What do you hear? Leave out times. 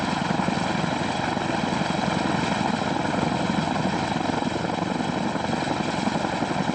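Helicopter in flight: a loud, steady rush of rotor and turbine noise with a thin steady whine above it, unchanging throughout.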